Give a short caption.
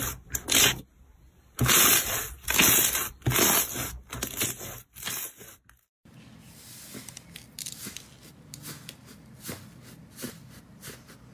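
Slime being pressed and squeezed by hand.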